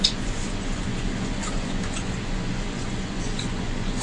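Hand-eating sounds: fingers mixing rice and curry on a plate, with a few soft clicks, then a sharper wet mouth sound near the end as a mouthful goes in. A steady low hum runs underneath.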